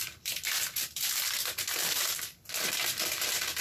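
Small clear plastic bag of gold and silver beads crinkling in irregular bursts as it is handled to get the beads out.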